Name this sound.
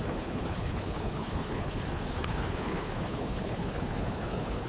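stream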